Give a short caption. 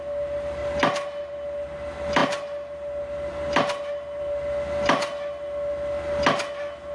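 Diesel pile hammer driving a pile.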